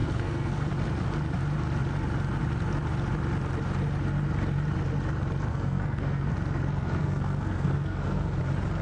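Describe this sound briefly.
Small motorboat's engine running steadily at cruising speed, a loud even hum heard from on board.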